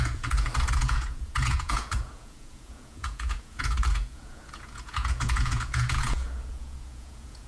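Computer keyboard typing: keystrokes in four short bursts with pauses between them, over a steady low hum, thinning out near the end.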